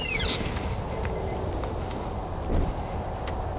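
An SUV's door shut with a single loud thump about two and a half seconds in, over a steady low outdoor rumble. A brief high whistle falls in pitch right at the start.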